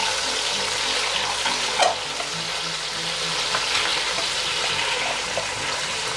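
Diced tomatoes frying in hot oil with green garlic in a nonstick wok: a steady sizzle as a spatula stirs them, with one sharp knock of the spatula against the wok about one and a half seconds in.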